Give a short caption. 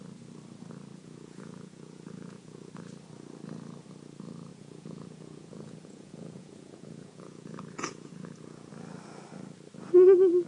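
Domestic cat purring steadily, a low, evenly pulsing purr close to the microphone.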